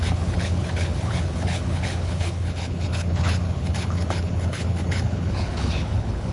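Cucumber being pushed rapidly back and forth over a plastic julienne mandoline slicer, a run of quick rasping strokes that stops about five and a half seconds in. A steady low hum runs underneath.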